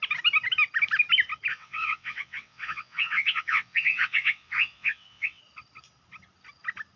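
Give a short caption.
Bulbuls (olive-winged bulbul) calling in long bursts of rapid chattering notes.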